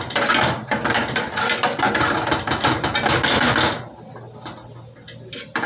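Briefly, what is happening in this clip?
Metal spoon scraping and clicking rapidly against an aluminium pudding mould, stirring sugar melting into caramel on the stove. It comes in stretches.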